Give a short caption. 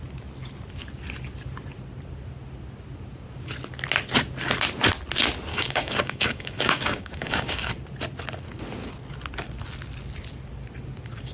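Glossy slime being pressed, pulled and folded by hand, popping and crackling as trapped air bursts.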